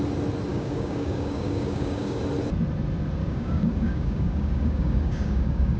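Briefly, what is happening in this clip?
Electric train running at speed, heard from inside the driver's cab as a steady rumble of track and running noise.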